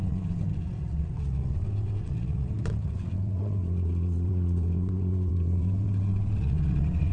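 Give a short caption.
Side-by-side utility vehicle's engine running as it drives along.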